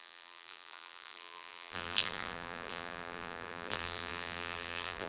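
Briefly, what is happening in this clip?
Aerosol spray can of rust converter hissing in three bursts, with short breaks and a few small clicks between them.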